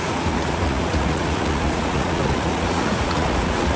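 River water rushing steadily, an even hiss with no engine or other distinct sound standing out.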